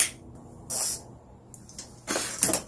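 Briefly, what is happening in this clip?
Short puffs, smacks and clicks of a cigar being drawn on and lit with a long butane stick lighter.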